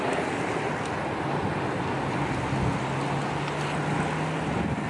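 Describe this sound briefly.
Steady rushing road noise of a large pack of racing bicycles riding past, tyres hissing on the tarmac.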